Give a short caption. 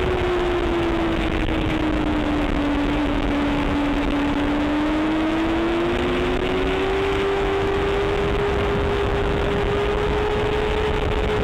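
Honda sports motorcycle's engine heard from the rider's seat at racing speed.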